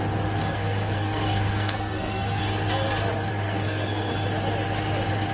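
Steady street background noise with a constant low hum, faint distant voices and a few faint clicks.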